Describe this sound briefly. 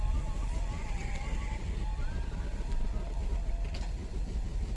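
Road traffic noise of motorcycles and cars on a bridge, with a steady low rumble and engine notes that waver as vehicles pass.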